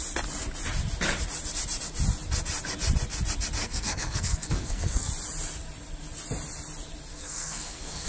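Fingertip scratching and rubbing frost on a car windshield, a dry scraping made of many quick strokes in the first half, with slower rubs later.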